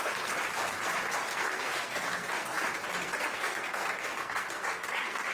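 Steady applause from a choir and its audience, many hands clapping together.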